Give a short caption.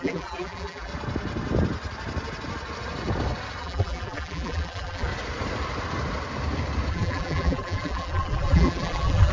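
Road and traffic noise heard from a moving vehicle on a city street.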